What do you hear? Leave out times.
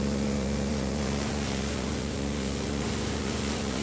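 Tammermatic T700 Lux touchless car wash running its wash cycle: the high-pressure pump's steady hum under the hiss of water jets spraying the car.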